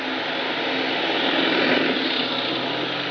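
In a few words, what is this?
bus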